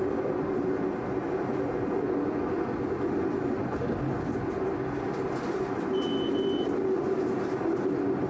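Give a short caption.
Tram running along the track, heard from the driver's cab: a steady rumble of wheels on rails with a low hum.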